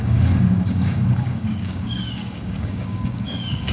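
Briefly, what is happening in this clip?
A bird calling outdoors.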